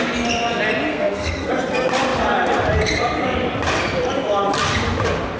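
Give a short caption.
Indistinct voices echoing in a large sports hall, with scattered sharp knocks and thuds from badminton play on a neighbouring court.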